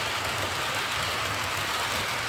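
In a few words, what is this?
model train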